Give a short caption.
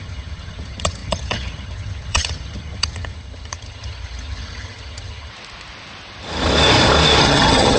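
Wood fire crackling, with scattered sharp pops and snaps.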